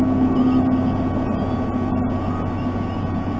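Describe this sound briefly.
Steady low electrical hum over outdoor background noise.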